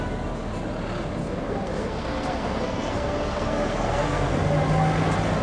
nám. Svobody, Brno-střed, Česko - Freedom Square (Náměstí Svobody)
Recorded on Zoom H4n + Rode NTG 1, 26.10.
26 October, 10:00